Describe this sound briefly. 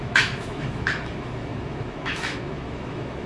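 Scattered light clicks and taps from kittens playing with small toys on a hard tiled floor, over a steady faint hiss.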